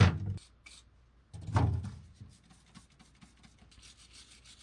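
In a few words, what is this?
handling noise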